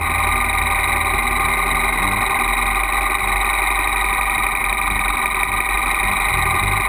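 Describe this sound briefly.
Triumph motorcycle engine idling steadily.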